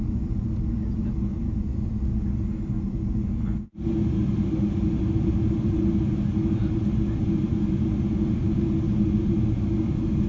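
Steady low rumble of a jet airliner's engines and airframe, heard inside the passenger cabin. It cuts out for an instant about three and a half seconds in, then carries on slightly louder.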